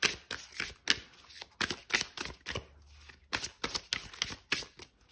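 An oracle card deck being shuffled by hand: a quick, irregular run of soft card flicks and slaps, with a short lull about halfway through.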